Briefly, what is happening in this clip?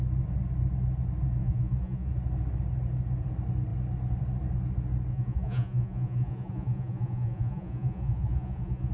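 Driverless Dubai Metro train running at speed on elevated track, heard from inside the carriage: a steady low rumble and hum of motors and wheels on rail.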